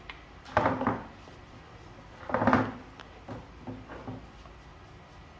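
Handling clatter: two louder clunking knocks with a short rattle, about half a second in and about two and a half seconds in, then a few lighter knocks.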